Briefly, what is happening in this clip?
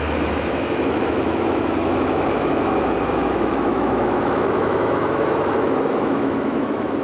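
A train running over the rails, a loud steady rumble with faint high ringing tones above it, heard from inside a station's pedestrian underpass.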